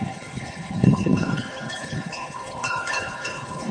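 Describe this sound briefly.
Wind chimes ringing: many clear tones at different pitches, struck at irregular moments and ringing on over one another.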